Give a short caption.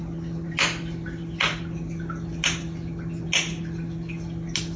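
Mantis shrimp striking a crab with its clubs.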